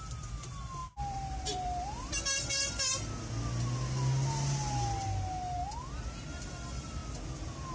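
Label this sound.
ambulance siren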